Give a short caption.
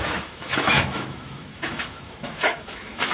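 Scattered knocks and scuffs of someone moving among debris.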